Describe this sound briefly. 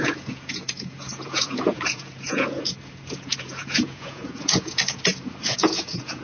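A metal fid and fingers working between the strands of a thick three-strand fibre rope.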